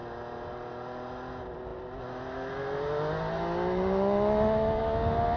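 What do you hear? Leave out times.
MV Agusta Brutale 800RR's inline three-cylinder engine heard from on the bike.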